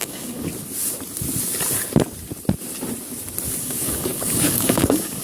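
Tall grass rustling with several irregular knocks and clunks, the loudest about five seconds in, as a dirt bike is handled and shifted in the grass.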